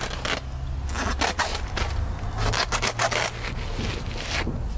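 Scraping and rustling in short spells as a sack of industrial salt is emptied and shaken out into an earthing pit, over a low steady rumble.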